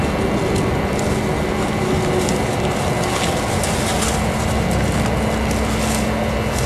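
Footsteps through tall dry weeds, stems rustling and snapping in scattered faint ticks, over a steady background rumble.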